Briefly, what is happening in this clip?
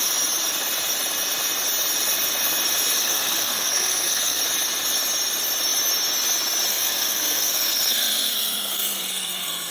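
Mosquito XET helicopter's turbine engine running with a steady high whine and its rotor turning.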